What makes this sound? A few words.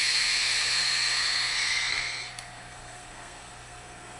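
vape tank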